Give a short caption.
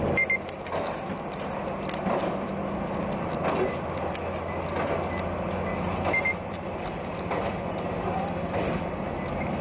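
KiHa 261 series diesel express railcar running at speed, heard from the front of the leading car: a steady diesel engine drone under the clack of wheels over rail joints.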